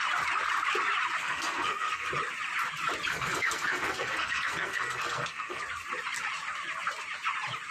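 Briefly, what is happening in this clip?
A large flock of 25-day-old broiler chickens calling all at once: many high calls overlapping in a dense, steady chorus.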